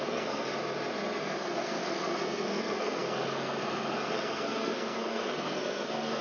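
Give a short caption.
Radio-controlled wheel loader running: a steady engine-like drone mixed with motor whine, its pitch shifting now and then with short rising and falling glides.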